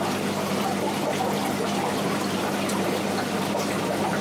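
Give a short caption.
Aquarium water trickling and bubbling steadily, with many small bubbly ticks and a steady low hum underneath.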